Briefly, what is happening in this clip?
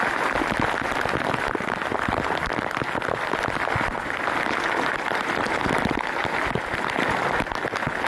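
Rain falling on a plastic raincoat close to the microphone: a steady, dense crackle of drops.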